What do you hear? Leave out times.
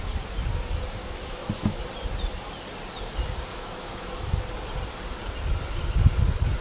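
An insect chirping steadily in a fast, even pulsing high note.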